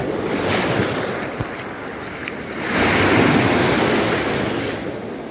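Small Mediterranean waves breaking at the shoreline and washing over fine pebbles, in two surges, the second one louder about two and a half seconds in.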